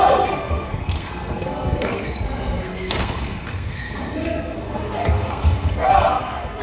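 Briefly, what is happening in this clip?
Badminton play on an indoor court: sharp racket strikes on the shuttlecock and sneakers squeaking on the court floor, with voices in the background.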